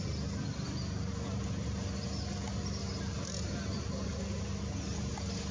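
Steady low outdoor background rumble with a faint hum, like distant engine or traffic noise, broken by two faint clicks a few seconds apart.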